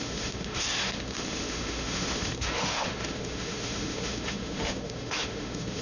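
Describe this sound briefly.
Hands squeezing and crumbling a pink crumbly material mixed with confetti.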